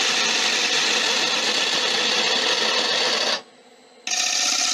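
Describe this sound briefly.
Turning gouge cutting into monkey puzzle wood spinning on a wood lathe.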